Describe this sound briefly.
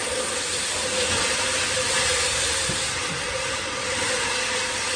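Steady, loud hiss with a steady mid-pitched hum under it, unchanging throughout: continuous workshop machinery noise, pretty loud.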